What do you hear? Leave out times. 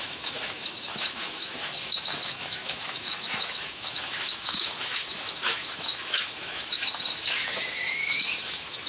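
Steady chorus of insects with a pulsing high buzz, over scattered footsteps on a gravel path.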